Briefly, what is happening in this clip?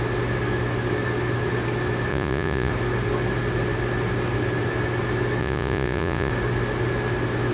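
Steady, unchanging hum of an aquarium pump running.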